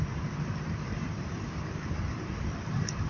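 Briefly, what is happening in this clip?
Road noise inside a moving car: a steady rumble from the tyres and the engine's low hum.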